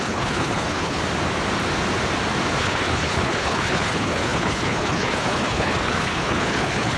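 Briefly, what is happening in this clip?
Steady, even rush of ocean surf breaking out on the bay, with wind rumbling on the microphone.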